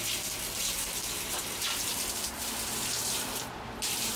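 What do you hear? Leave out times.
Hand-pumped manual pressure washer spraying a jet of water that hisses against a concrete gutter.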